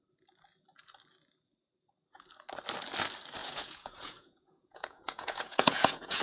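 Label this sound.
shrink wrap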